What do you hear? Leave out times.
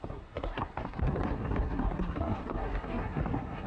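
Horses galloping.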